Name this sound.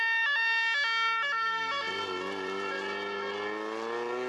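siren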